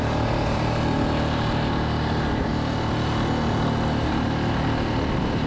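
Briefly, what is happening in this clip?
Outboard motor of a small open boat running steadily at speed, with wind and water rushing past the hull.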